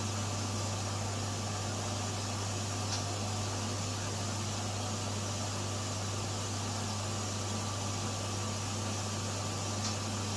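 Steady low machine hum with an even hiss, from laboratory equipment running. There are a few faint light knocks, one near the end.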